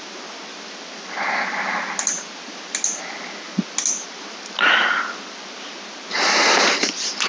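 A handful of sharp computer-mouse clicks, spaced about a second apart, with a few soft rushes of breath close to the microphone between them.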